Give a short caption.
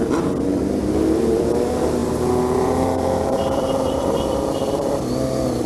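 Yamaha XJ6 motorcycle's inline-four engine running under way.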